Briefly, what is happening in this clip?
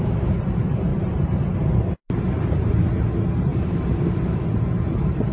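Steady low rumble of road and engine noise inside a moving car's cabin.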